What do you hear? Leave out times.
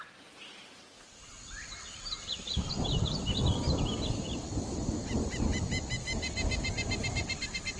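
Recorded nature ambience: birds chirping in short calls and trills.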